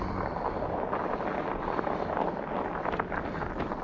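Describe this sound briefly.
Steady rushing noise of a fat bike being ridden along a packed snow trail: wind on the microphone mixed with the tyres rolling over snow, with a few brief sharp clicks from the bike.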